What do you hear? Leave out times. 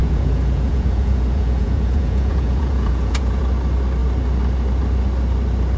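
Cessna 172 piston engine heard from inside the cabin, running at low power while the plane rolls out and taxis after landing: a steady drone whose pitch shifts a few times.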